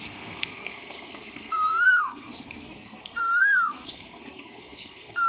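A bird calling three times, about two seconds apart: each call a single clear note of about half a second that rises and then drops away. Faint crackling from a small stick fire lies underneath.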